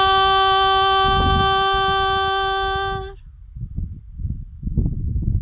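A woman singing unaccompanied holds one long, steady note for about three and a half seconds, then stops. After that only wind buffets the microphone.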